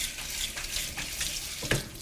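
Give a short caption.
Kitchen faucet running water over frozen lima beans being rinsed in a bowl in the sink.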